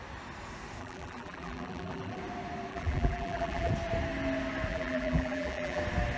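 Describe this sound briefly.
Oscar H-set double-deck electric train pulling into a station platform. The rumble builds.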